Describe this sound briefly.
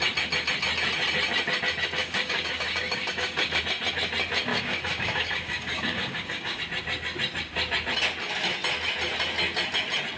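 Heavy diesel engines running steadily with an even, rapid chug: a Komatsu PC210 hydraulic excavator working at rock, with a dump truck idling beside it.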